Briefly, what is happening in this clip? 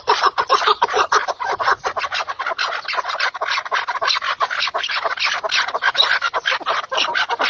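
Chukar partridges calling in rapid, unbroken runs of clucking notes.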